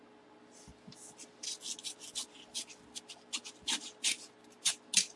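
A paper mailer envelope being handled and torn open by hand: a quick, irregular run of short crinkles and rips starting about a second in, the sharpest ones near the end.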